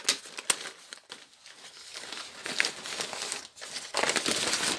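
Paper wrapping crinkling and rustling as hands work at it, in irregular bursts with small sharp crackles.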